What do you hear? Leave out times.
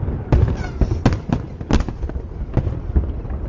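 Aerial fireworks display.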